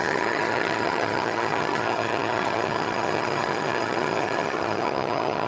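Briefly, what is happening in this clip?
American Pacemaker engine lathe running while a carbide boring bar takes a 0.050-inch cut in a tapered bore.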